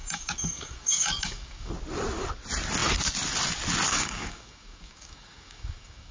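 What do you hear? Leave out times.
Ferrocerium rod scraped with a steel striker: a run of sharp, bright metallic scrapes and clicks, throwing sparks onto witch's beard lichen tinder.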